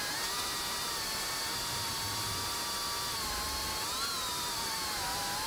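FPV quadcopter's motors and propellers whining over a steady hiss, heard close from its onboard camera; the pitch rises briefly about three and a half seconds in and dips just before the end as the throttle changes.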